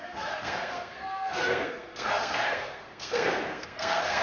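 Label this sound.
crowd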